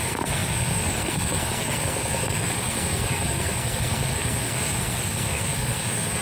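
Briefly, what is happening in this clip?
Steady outdoor hiss under a constant high whine, with a few short, faint bird calls.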